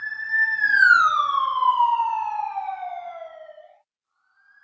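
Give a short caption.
Siren wailing.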